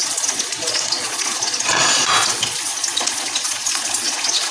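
Freshly chopped onions frying in oil in an aluminium pot: a faint steady sizzle with fine crackles. One brief louder clatter about two seconds in.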